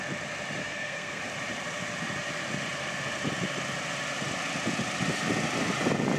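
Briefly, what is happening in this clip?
Heavy diesel engines of Kenworth trucks rumbling at low revs as the trucks drive slowly past one after another.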